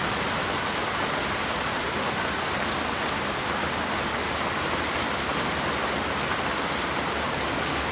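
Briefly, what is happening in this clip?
Steady rain falling, an even hiss of drops on surfaces.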